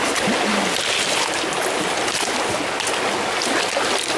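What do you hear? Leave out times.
Stream water flowing steadily.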